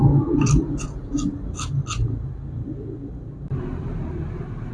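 A spoon scraping through thick peanut paste in a stone mortar, with a quick series of about six short, bright clicks or chirps in the first two seconds, then only faint handling noise.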